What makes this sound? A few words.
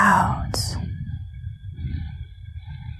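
breathing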